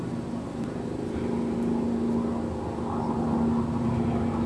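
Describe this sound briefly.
Steady low hum of an idling vehicle engine.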